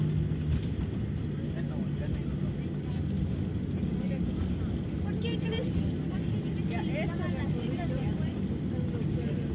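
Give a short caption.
Cabin noise of a Boeing 737 rolling out on the runway just after landing.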